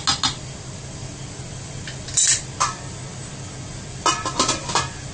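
Wooden spoon knocking against the aluminium pot of an electric rice cooker, then the cooker's metal lid clanking into place with a quick run of clinks about four seconds in.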